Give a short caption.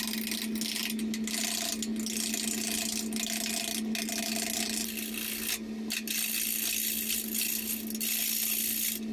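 Wood lathe motor humming steadily while a gouge cuts a spinning boxwood blank, a loud scraping, shaving sound broken by short pauses as the tool is lifted and re-set.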